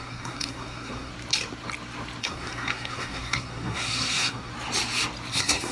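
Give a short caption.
Instant ramen noodles being slurped and chewed, with small clicks of chopsticks and mouth noises.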